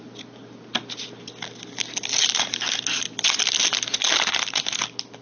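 Foil wrapper of a trading-card pack being torn open and crinkled in the hand, a run of loud crackles from about one and a half seconds in, dying away near the end.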